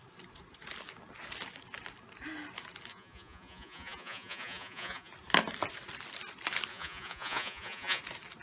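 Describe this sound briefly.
Plastic courier mailer rustling and crinkling as it is cut open and handled.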